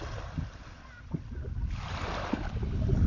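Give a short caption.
Small sea waves lapping and washing onto a sandy shore.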